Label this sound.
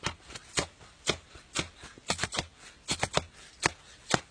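punches on tree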